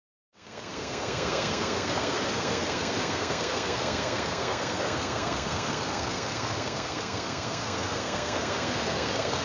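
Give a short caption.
White-water rapids of a rocky brook rushing over boulders.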